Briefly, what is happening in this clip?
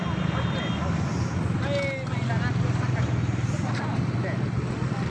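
A vehicle engine running steadily with a low hum, under indistinct outdoor chatter from a crowd of people working.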